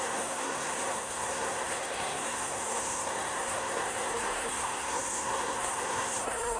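Benchtop belt sander running steadily while a wooden lure blank is sanded on its belt. Near the end it is switched off and winds down, its pitch falling.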